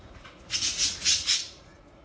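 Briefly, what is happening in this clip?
Budgerigars chattering, with quick chirps, squawks and warbles coming in dense runs broken by short pauses.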